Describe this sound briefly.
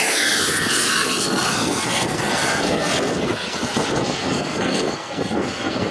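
Jet Munts Merlin 140 turbine of an RC Sukhoi Su-54 model jet running with a steady high-pitched whistle. The whistle sags a little.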